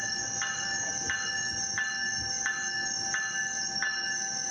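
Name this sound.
train bell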